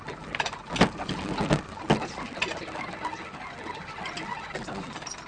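Underwater sound: a steady crackle of small clicks and pops through the water, with a few sharp knocks a little over half a second in and around one and a half seconds in.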